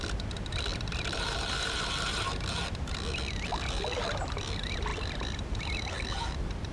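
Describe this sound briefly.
Carp spinning reel being cranked to wind in line while playing a hooked fish, with rubbing and handling noise from the body-worn camera.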